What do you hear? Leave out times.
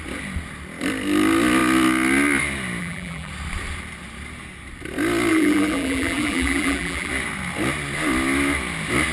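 Motocross bike engine revving hard and falling back over and over as it is ridden round a dirt track.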